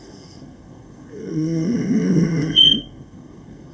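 A person's low, closed-mouth 'mm-hmm'-like hum or groan, lasting about a second and a half and starting just over a second in, ending in a brief sharp high squeak.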